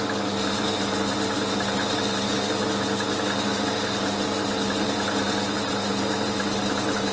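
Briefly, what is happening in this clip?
Small metal lathe running steadily with a constant motor-and-gear hum while boring out a stainless steel cup.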